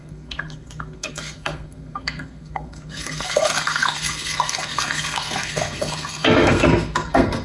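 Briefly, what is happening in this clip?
Wire balloon whisk stirring a thickened lime pie filling in a stainless steel saucepan, its wires scraping and ticking against the metal pan.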